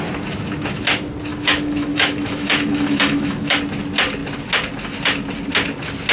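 Sharp clicks about twice a second from a Suzuki TS185ER's throttle as it is worked open and snapped shut by hand.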